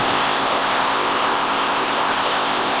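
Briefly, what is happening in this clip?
Rain falling steadily, a dense, even hiss.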